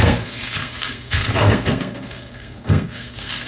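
Three soft knocks and scrapes, spaced more than a second apart, from a spoon working hot clay mud across a paper sheet.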